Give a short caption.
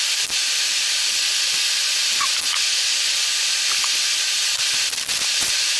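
Small plastic Lego bricks clicking and tapping on a table as they are handled and snapped together, many irregular small clicks over a steady hiss.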